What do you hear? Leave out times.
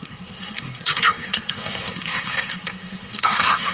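Shredded banana flower being kneaded by hand with gram flour in a steel bowl: irregular rustling, crunching and scraping of the fibres and fingers against the bowl, with a few sharper clicks. A steady low hum runs underneath.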